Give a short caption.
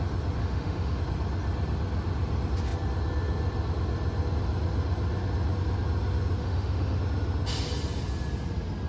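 Intermodal freight train rolling past: a loud, steady, low rumble of cars and wheels on the rails.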